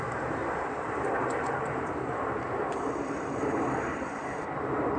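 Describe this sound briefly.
Boeing 737-8 MAX's CFM LEAP-1B turbofans climbing out after takeoff overhead: a steady, loud jet roar that swells and fades a little.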